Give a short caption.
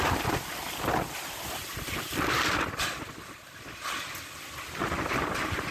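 Typhoon winds gusting through heavy rain, rising and falling in swells, with wind buffeting the microphone.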